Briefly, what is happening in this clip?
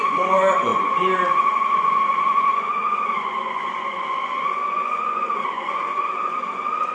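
Shark Sonic Duo hard-floor cleaner running with its polishing pad as it is pushed over a hardwood floor.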